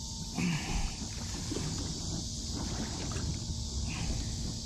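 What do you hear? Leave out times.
Shallow river water sloshing and splashing around a large blue catfish held by the jaw in the water, over a steady low rumble.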